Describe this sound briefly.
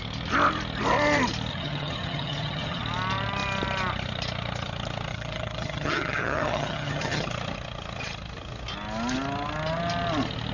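A cow mooing several times over the steady low drone of a tractor engine.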